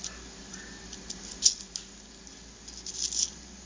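Small pearl beads clicking against each other and the needle as they are picked up and threaded onto nylon thread for beadwork: a few sharp little clicks, with a cluster near the end, over a faint steady hum.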